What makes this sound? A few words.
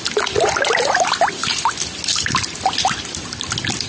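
water splashing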